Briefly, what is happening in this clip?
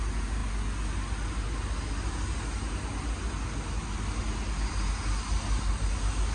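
Outdoor road-traffic noise.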